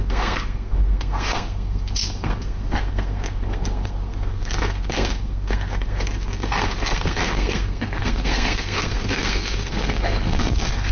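Plastic shrink wrap being torn and pulled off a sealed trading-card box, crinkling and tearing in irregular crackles that grow busier in the second half.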